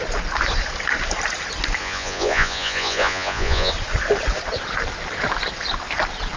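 Water trickling and gurgling in a small irrigation channel: a faint, irregular patter of short splashy blips.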